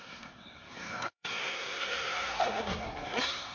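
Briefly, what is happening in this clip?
Radio-controlled car's motor whining, its pitch rising and falling with the throttle.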